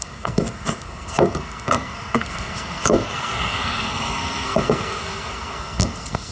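A car passes on the street with a soft swell of tyre noise that rises and fades over about two seconds, while several sharp knocks and taps sound close by, the loudest about three seconds in.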